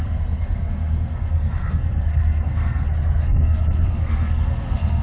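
Crows cawing, about four short caws spread a second or so apart, over a steady low rumble. A single low thump comes about three and a half seconds in.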